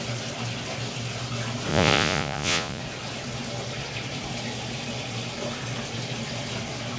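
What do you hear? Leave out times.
Bathtub tap running steadily while a dog is washed in the tub.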